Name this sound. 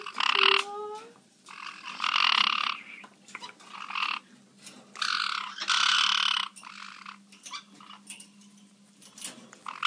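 parrot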